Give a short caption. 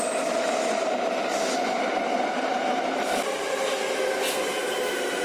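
Warsaw metro train running through a tunnel, heard from inside the carriage: a steady rumble of wheels on rail with the whine of the traction motors.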